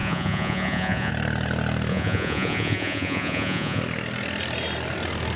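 Tractor's diesel engine running steadily as it drives along, heard from the driver's seat.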